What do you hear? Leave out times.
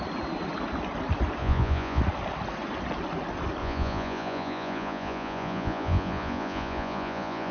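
Shallow creek water babbling over stones, a steady rush of running water with a few soft low bumps here and there.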